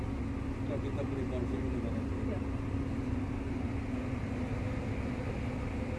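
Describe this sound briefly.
Bus diesel engine idling with a steady low hum.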